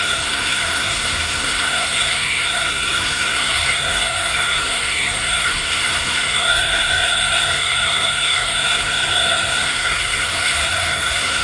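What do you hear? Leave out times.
A 1974 Cushman Trackster tracked all-terrain vehicle's engine and drive running steadily as it travels over rough ground.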